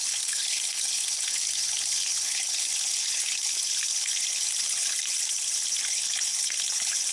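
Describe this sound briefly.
Small waterfall splashing into a shallow pool and brook: a steady rush of falling water with trickling. A cicada's steady high-pitched drone runs over it.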